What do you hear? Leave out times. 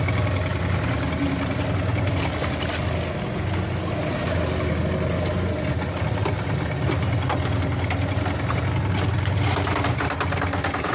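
Boat engine running steadily with a low hum.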